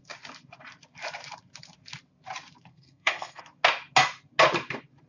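Foil-wrapped Upper Deck hockey card packs crinkling and rustling as they are handled and stacked, in a run of irregular crackles that grows louder past the middle.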